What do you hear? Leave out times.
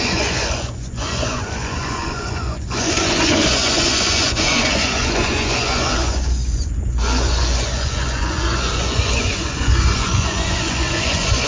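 Mechanical whirring and gear clatter that runs in spurts, breaking off briefly several times.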